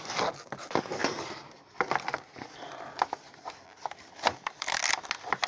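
Thin clear plastic packaging crinkling and crackling in irregular bursts as a toy egg is pulled out of it, with short clicks of the plastic.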